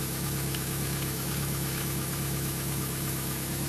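Ford Focus 1.8 Zetec four-cylinder petrol engine idling steadily, heard close up in the open engine bay.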